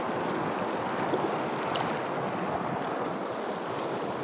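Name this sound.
river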